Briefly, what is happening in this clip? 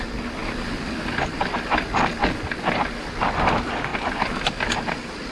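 Electric mountain bike rolling fast down a dirt singletrack.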